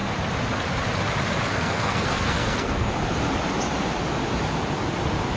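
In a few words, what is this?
stream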